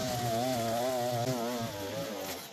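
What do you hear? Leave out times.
Two-stroke petrol line trimmer running at high revs while cutting through long grass, its engine pitch wavering up and down continuously.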